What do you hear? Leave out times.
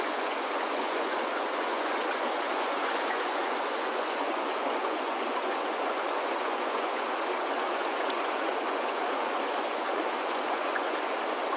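Shallow mountain stream rushing over rocks and boulders, a steady, even rush of water.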